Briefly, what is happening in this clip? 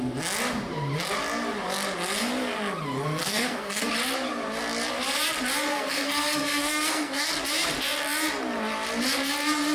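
Stunt Smart car's engine revving up and down again and again while its tyres spin and squeal in a smoky burnout.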